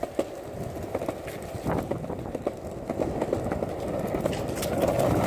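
Skateboard wheels rolling over a concrete sidewalk: a steady rumble, with sharp clacks as the wheels cross the joints between the slabs.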